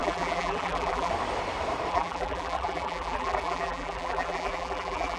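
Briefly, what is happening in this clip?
A JR Freight container train hauled by an EH500 electric locomotive passing on the main line.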